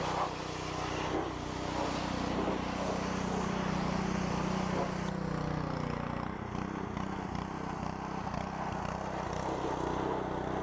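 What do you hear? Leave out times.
Gas-engine pressure washer running steadily, with its high-pressure water jet from a 25-degree tip hissing and spattering against a truck's body panels.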